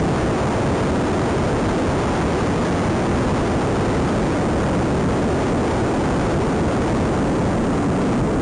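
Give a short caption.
Steady, loud rushing noise on the onboard audio of a Bixler 2 FPV plane in flight: airflow and the electric pusher propeller, with no clear motor whine standing out.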